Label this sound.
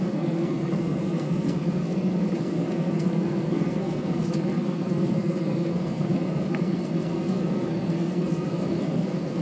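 airplane engine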